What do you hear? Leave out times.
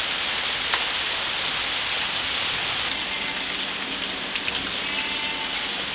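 Steady rain falling on garden plants and leaves.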